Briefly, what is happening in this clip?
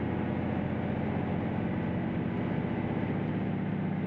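KiHa 75 series diesel railcar running at speed, heard from inside the passenger cabin: a steady diesel engine drone over the rumble of wheels on rail.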